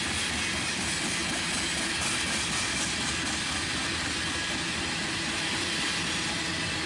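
Railroad tank cars of a freight train rolling past: steel wheels on the rails make a steady, loud rumble and rattle with no pauses.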